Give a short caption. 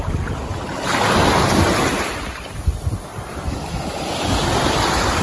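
Small waves washing up onto a sandy shore.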